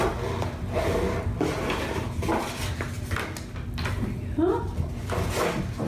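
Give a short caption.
Cardboard mailing box being ripped open by hand, a run of tearing, rustling and knocks as the box and its contents are handled.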